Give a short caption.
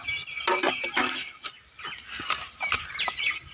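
Birds chirping in the background, with scattered crackles and clicks of palmyra palm leaves being handled and folded.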